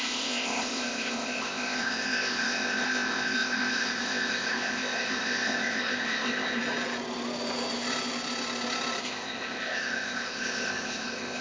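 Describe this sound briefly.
Bandsaw running with a steady motor hum while cutting.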